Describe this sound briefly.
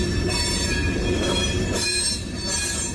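Freight cars of a CSX train (covered hoppers and tank cars) rolling past, wheels rumbling on the rail with flange squeal in several steady high tones.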